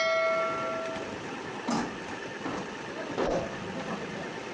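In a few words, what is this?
bell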